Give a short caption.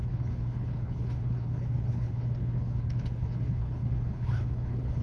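Steady low hum inside a Tokaido Shinkansen carriage.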